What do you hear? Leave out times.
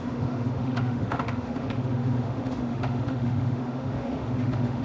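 Steady low mechanical hum of nearby running machinery, with scattered light metallic clicks and taps as an adjustable wrench works the setscrew on a condenser fan blade's steel hub.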